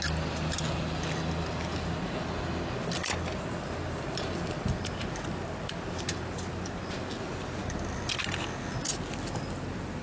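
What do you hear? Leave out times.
Metal camp cookware and utensils being handled: scattered clinks and knocks, in a few clusters, over a low steady rumble.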